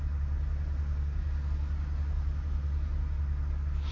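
Truck engine idling, heard from inside the cab as a steady low rumble, with a brief hiss near the end.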